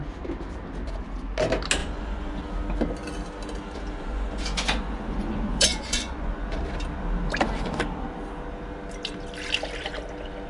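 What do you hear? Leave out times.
Wega Pegaso espresso machine running during a shot, with a steady hum and the clink of metal parts.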